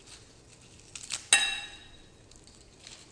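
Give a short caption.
Soft rustling and tearing of fresh herb leaves being picked by hand.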